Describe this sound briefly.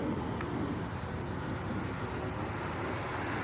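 City street traffic.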